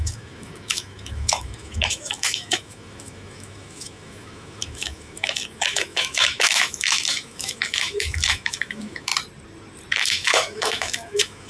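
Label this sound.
slime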